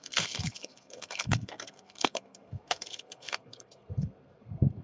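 Foil baseball-card pack wrapper being torn open and crinkled: a quick, dense run of crackles, then a few soft thumps as the cards are handled near the end.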